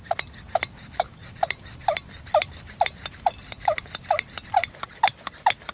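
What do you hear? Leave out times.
Hand pump on a SOTO Stormbreaker multi-fuel stove's fuel bottle being pumped to pressurise the bottle, each plunger stroke giving a short squeak.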